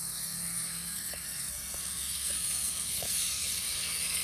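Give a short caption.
A steady, even hiss, high in pitch.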